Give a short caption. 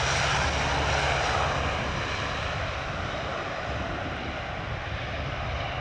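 Large airplane's engines running loud and close, a heavy rumble with a steady high turbine whine.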